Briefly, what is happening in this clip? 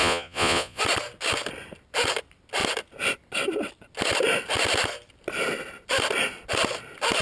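Airsoft rifle firing in rapid full-auto bursts.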